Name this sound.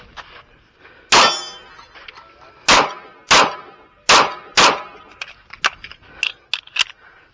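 pistol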